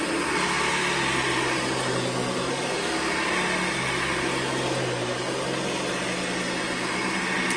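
Modified Hoover Convertible U4401 upright vacuum cleaner running on carpet, fitted with a 12-blade metal fan and a metal beater-bar brushroll. A steady rush of air over a low motor hum that shifts slightly in pitch.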